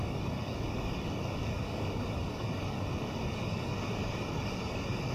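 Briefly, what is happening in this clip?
Steady wash of ocean surf breaking on a rocky reef shore, with wind rumbling on the microphone.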